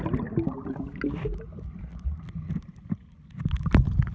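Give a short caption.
Muffled water sloshing and bubbling around a phone's microphone dunked in a swimming pool.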